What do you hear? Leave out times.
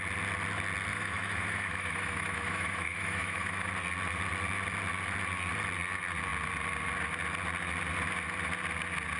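Brushless motors and propellers of a homemade quadcopter running steadily in flight, heard from a camera mounted on the frame, with slight shifts in pitch as the throttle changes.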